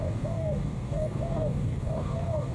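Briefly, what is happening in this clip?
Spotted dove cooing.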